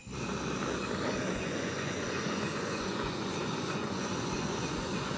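A loud, steady rushing noise that sets in abruptly just after the start.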